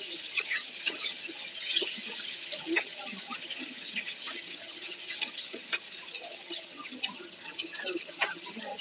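Sliced onions and green chillies sizzling in hot oil in a kadai, with a steady crackling hiss. A spatula stirring them scrapes and clicks against the pan every second or so.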